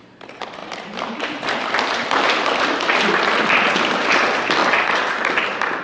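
Congregation applauding, the clapping building up over the first two seconds and dying away near the end.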